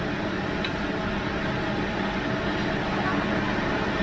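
Steady rushing background noise, a low rumble with hiss, with a faint click about a second in.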